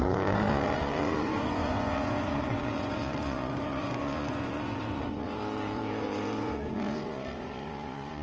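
Classic muscle car's engine revving up hard and held at high revs while it spins its rear tyres in a smoky burnout. The revs sweep up at the start, dip briefly twice past the middle and come back up.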